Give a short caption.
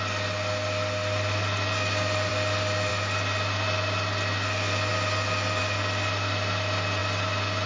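Colchester Student lathe running under cut with a steady low hum.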